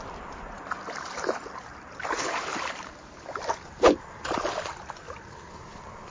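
A hooked largemouth bass thrashing and splashing at the water's surface beside the bank in several irregular bursts. There is one sharp, loud thump about four seconds in.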